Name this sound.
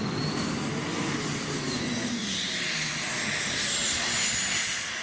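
tractor engine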